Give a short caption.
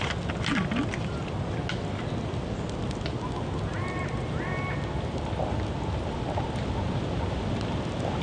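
Small open campfire crackling.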